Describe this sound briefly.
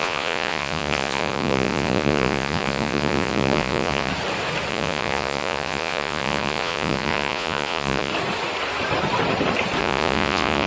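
River water rushing steadily over rocks, with wind buffeting the microphone.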